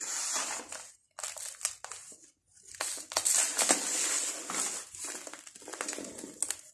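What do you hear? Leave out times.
Dry sand-cement mix being pressed and crumbled by hand, making a gritty, crackly crunching.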